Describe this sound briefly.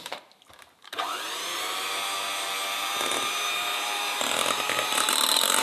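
Electric hand mixer beating thick cake batter in a glass bowl.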